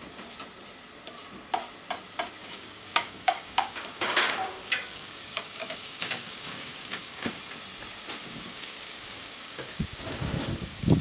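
Minced chicken sizzling in a frying pan while a wooden spatula stirs it, scraping and clicking against the pan several times in the first half. Near the end there is a louder low thump.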